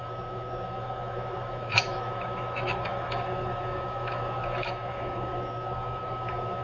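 Light metallic clicks and scrapes of a hex key turning M5 bolts into a bearing block on a mill's ball-screw housing, one sharper click about two seconds in, over a steady hum.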